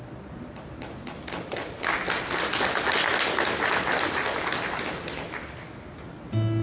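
A small congregation applauding with sparse, separate claps that swell and then die away. About six and a half seconds in, an acoustic guitar strums a chord that rings on.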